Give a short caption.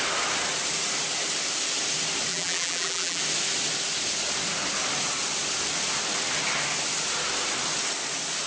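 Industrial vacuum cleaner (MaxVac Compact 110 on a stationary suction pipeline) sucking spilled animal feed off the floor through a hose and floor nozzle: a loud, steady rush of air with a faint hum under it. The hiss swells and falls back several times as the nozzle is worked over the feed.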